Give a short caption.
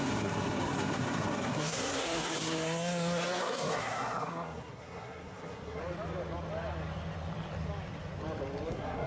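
Turbocharged LS V8 drag car at full throttle.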